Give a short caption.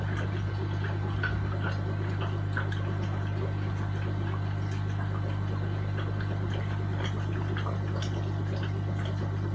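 Running aquarium: a steady low hum from the tank equipment, with water trickling and a scatter of small ticks and drips throughout.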